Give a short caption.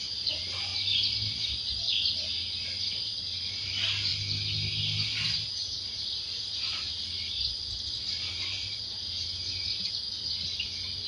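Steady high-pitched chorus of crickets and other insects trilling without a break, with a few brief clicks and a faint low rumble underneath.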